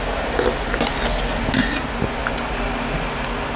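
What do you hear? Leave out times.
Close-up eating sounds of noodles being slurped and chewed: a handful of short, wet mouth clicks and smacks.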